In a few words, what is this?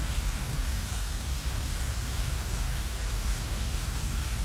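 noise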